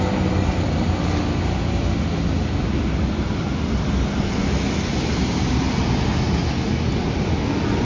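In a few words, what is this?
motorcycle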